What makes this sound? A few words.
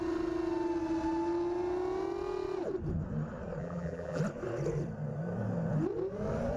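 quadcopter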